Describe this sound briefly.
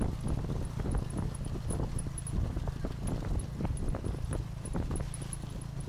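Ride in a motorcycle-drawn tuk-tuk heard from the passenger carriage. The motorcycle engine runs at a steady cruise under a heavy low rumble, and the carriage rattles and clatters continually over the road.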